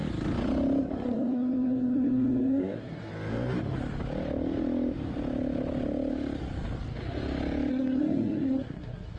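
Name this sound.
dirt bike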